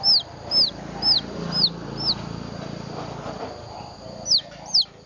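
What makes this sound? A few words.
chick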